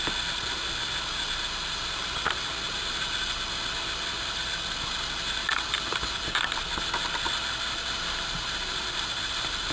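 Steady low hiss of room tone, with a few faint short clicks: one about two and a half seconds in and two more around five and a half and six and a half seconds in.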